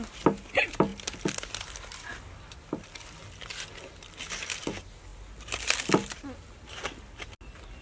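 Aluminium foil crinkling and crackling as hands unwrap a grilled foil packet, in irregular bursts, loudest about half a second in and again around four and a half and five and a half seconds in.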